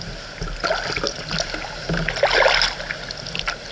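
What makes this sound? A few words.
kayak paddle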